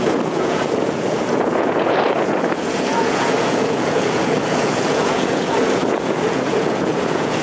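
Motorboat under way: a steady rush of water and engine noise, with wind buffeting the microphone.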